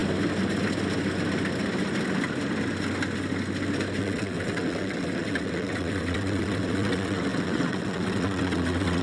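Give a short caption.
Kubota DC-70 rice combine harvester working a rice field: its engine runs at a steady hum, with a dense, even mechanical rush from the machine cutting and threshing over it.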